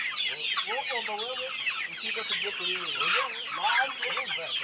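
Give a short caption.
A large flock of chickens clucking and calling all at once, a dense, continuous chatter of many overlapping short calls.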